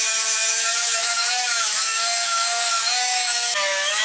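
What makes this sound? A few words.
rotary tool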